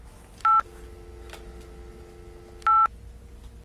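Telephone line tones: a short, loud touch-tone beep, then a quieter, steady two-note dial tone for about two seconds, then another touch-tone beep. The tones signal that the call has been hung up.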